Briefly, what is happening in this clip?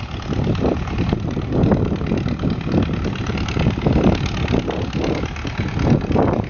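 A crawler tractor's diesel engine running as the tractor moves over the dirt, heard as an uneven low rumble.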